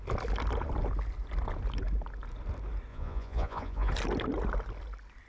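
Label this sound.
sea waves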